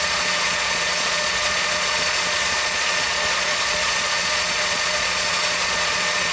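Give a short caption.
8mm film projector running: a steady mechanical whir and fast clatter from the film transport, with steady high tones over a hiss.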